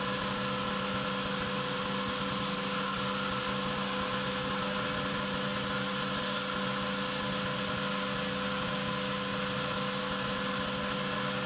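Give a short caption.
Pressure washer engine running at a steady, even pitch.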